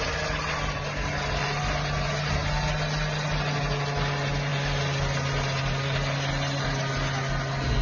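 Steady low mechanical hum at one constant pitch, like an engine idling.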